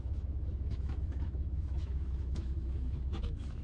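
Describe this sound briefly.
A party boat's engine running with a steady low rumble, with a few faint knocks over it.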